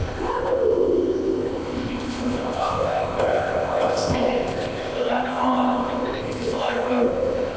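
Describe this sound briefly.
A race announcer's voice over a PA, echoing in a gymnasium, with electric RC touring cars running on the track underneath.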